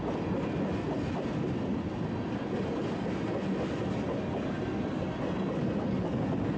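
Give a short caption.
Freight cars of a passing train rolling by on the near track, their steel wheels clacking over the rail joints with a steady rumble.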